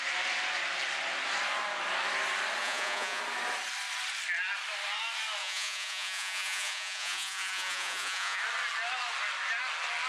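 Several four-cylinder sport compact race cars running laps together on a dirt oval, their engines making a continuous loud drone. In the first few seconds a nearer car's engine tone stands out, then drops away sharply about four seconds in.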